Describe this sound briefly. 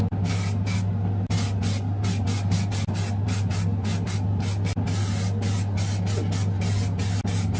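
Aerosol spray-paint can hissing in many short, quick bursts as grey paint goes onto small toy-boat parts.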